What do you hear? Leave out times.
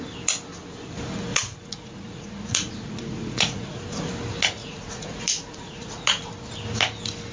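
Thin plastic packaging crinkling and rustling as a pop-it fidget spinner is unwrapped from its clear plastic bag.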